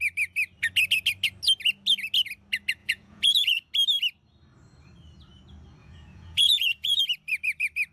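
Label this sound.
thrush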